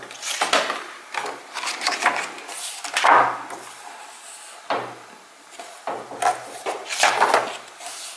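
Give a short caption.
Paper pages of a softcover book being turned and smoothed by hand: a string of short paper rustles and swishes at irregular intervals, some with a soft thud of the book on the table.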